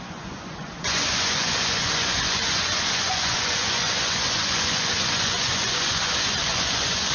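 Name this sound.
water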